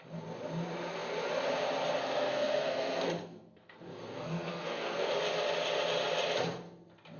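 Weisan CJM360 lathe spindle and its motor, driven through a frequency inverter, starting three times and stopping twice. Each start is a whine rising in pitch over about two seconds, the inverter's soft 2-second ramp-up. Each stop is a quicker drop to quiet.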